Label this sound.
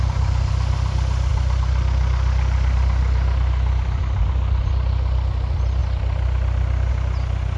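engine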